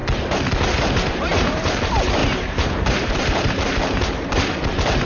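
Dense battle gunfire: many shots in rapid, unbroken succession, like a mix of rifle volleys and machine-gun fire.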